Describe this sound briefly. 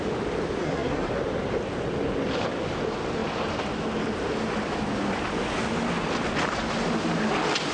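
Motorboat engines running at speed through surf, their drone shifting in pitch over steady wave noise and wind on the microphone.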